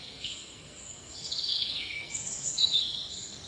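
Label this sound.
bird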